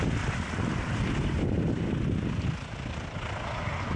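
A Douglas DC-3's twin radial engines and propellers running as it rolls along the runway. The rumble dips about two and a half seconds in and swells again near the end.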